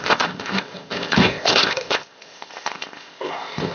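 Metal tripod and camera gear clinking and knocking as they are lifted out of the back of a van: a quick run of sharp clanks over the first two seconds, the loudest about halfway, and another brief knock near the end.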